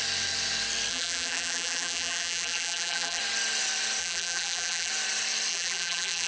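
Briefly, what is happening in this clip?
Bosch angle grinder with a foam polishing pad running at a steady pitch, buffing a steel scissor blade, with a hiss from the pad on the metal.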